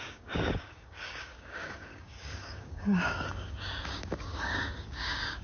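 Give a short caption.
A hiker breathing hard close to the microphone, in repeated short breaths from the exertion of climbing uphill stone steps, with a few low thuds of footsteps.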